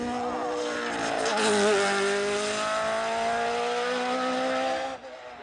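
Sports prototype race car's engine under full hill-climb effort. The note dips as the car slows for a hairpin, then climbs steadily as it accelerates away, and stops abruptly about five seconds in.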